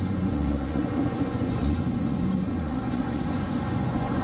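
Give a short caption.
Ford Capris and other cars in a queue with their engines running, the engine notes rising and falling several times as cars pull away.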